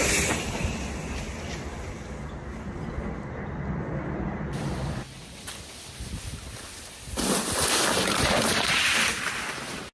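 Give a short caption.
Mountain bike rolling through dry leaves.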